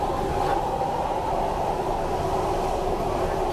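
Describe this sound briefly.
A row of high-pressure gas burners under clay pots, running steadily with a constant roar of flame, and a few faint clinks over it.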